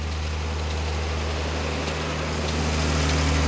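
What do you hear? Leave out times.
New Holland T6080 tractor's six-cylinder diesel engine running steadily under load as it pulls a potato planter, growing louder as the tractor nears, with scattered crackling clicks over the drone.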